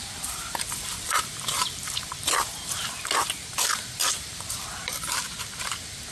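Wooden spatula scraping and knocking against a blackened wok while stir-frying minced pork and vegetables, in about seven short, sharp strokes at uneven intervals.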